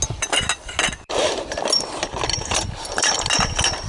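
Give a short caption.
Camping gear being handled and set up: irregular clinks, knocks and rustling throughout.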